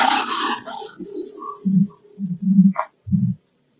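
A brief loud hissing rush, then a few short low grunts from an animal, with a single click among them.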